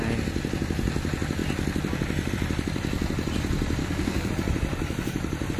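Diesel generator engine running steadily at idle, a fast even pulsing throb.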